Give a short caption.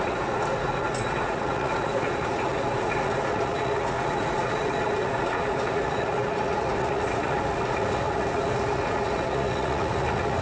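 Large metal lathe running steadily, a many-toned mechanical hum as it turns a big steel air shaft under the cutting tool.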